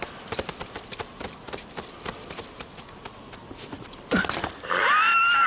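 Horse hooves clip-clopping on grass, then a short loud burst, then a horse whinnying loudly: one long, quavering neigh that starts about four and a half seconds in.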